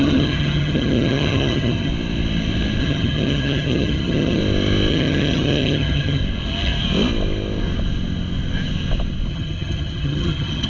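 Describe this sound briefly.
2019 Kawasaki KX250's four-stroke single-cylinder engine being ridden hard on a motocross track, its pitch repeatedly rising under throttle and dropping off between gear changes and corners.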